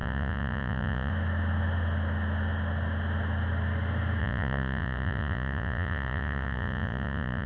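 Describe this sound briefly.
Kubota 3.3-litre diesel engine of a 2017 Bobcat T595 tracked skid steer running steadily with a deep hum, as the machine moves on its tracks and raises its loader arms.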